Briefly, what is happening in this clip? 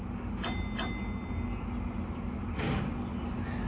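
Steady low hum inside the driver's cab of a stationary Keio 5000 series electric train.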